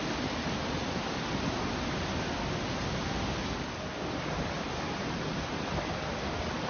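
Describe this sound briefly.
Niagara's Horseshoe Falls pouring into the basin below, a steady loud rush of falling water and spray.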